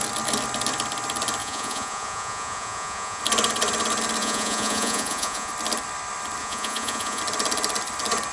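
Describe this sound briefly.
Nova DVR-XP wood lathe starting up at about 500 RPM and running with a steady hum of several tones.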